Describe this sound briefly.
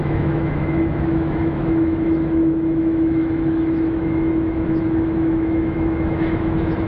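Airbus A330-300's General Electric CF6 turbofan engines running on the ground.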